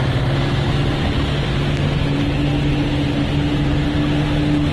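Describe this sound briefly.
Engines of small wooden outrigger fishing boats running steadily.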